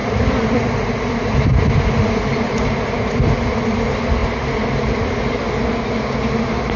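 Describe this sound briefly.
Honeybees buzzing steadily, a dense cluster crawling over comb on an open hive frame. A few short low thumps break in.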